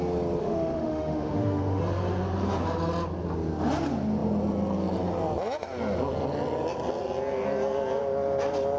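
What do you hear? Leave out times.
Motorcycle engine heard from on board, revving up through the gears with its pitch climbing in steps.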